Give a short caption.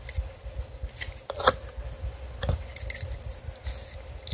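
Plastic fidget cube being fiddled with: a handful of light, sharp clicks at uneven intervals as its buttons and switch are worked.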